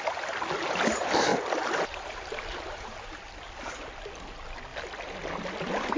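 Sea water lapping against shoreline rocks, then a spinning reel being cranked as a jig is retrieved. A low wind rumble on the microphone starts about two seconds in.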